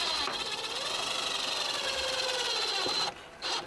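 Cordless drill-driver running under load as it drives a screw into the roof-mounted cable entry cover, a steady motor whine for about three seconds, then a brief second pulse of the trigger near the end.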